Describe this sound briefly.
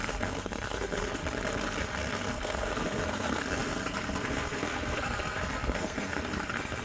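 A 30,000-wala string of small mirchi firecrackers, all thirteen lines lit at once, exploding together. The bangs are so close together that they merge into one dense, unbroken crackle.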